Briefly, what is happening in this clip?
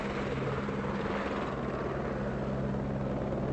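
Helicopter running on the pad: a loud, steady drone with a low hum.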